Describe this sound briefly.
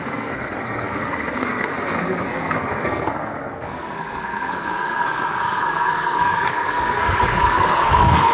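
Bowande Porter live steam model locomotive running along garden-railway track.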